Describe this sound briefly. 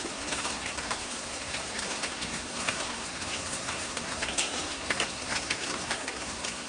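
Steady rain falling, with many separate drops ticking and pattering on hard surfaces close by.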